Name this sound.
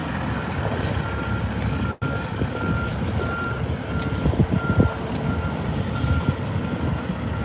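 backup alarm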